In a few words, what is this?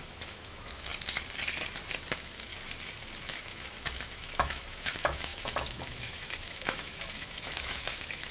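frying meat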